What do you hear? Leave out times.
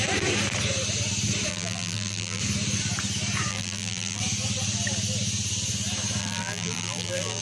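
ATV engine running at a steady low hum some way off.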